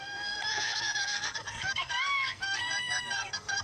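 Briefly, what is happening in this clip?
Bantam roosters crowing again and again, about half a dozen crows, with bantam hens clucking in short rapid runs between them.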